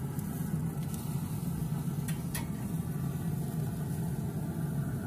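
Pit Boss pellet grill running on high, a steady low rumble of its fire and fan. A few light metal clicks come in the first half as tongs knock against the cooking grate while steaks are flipped.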